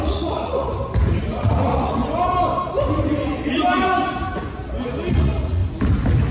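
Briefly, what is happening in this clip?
A basketball being dribbled and bouncing on a sports-hall floor, with running footsteps and players calling out, all echoing in a large hall.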